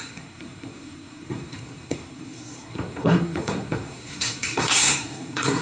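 A metal fork pricking pizza dough pressed into a metal pan, its tines clicking now and then against the pan. A sharp knock comes about three seconds in, and a louder short metal scrape about four and a half seconds in.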